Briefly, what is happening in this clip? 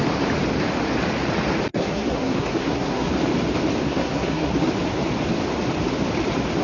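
Fast stream of white water rushing over rocks, a steady loud rush.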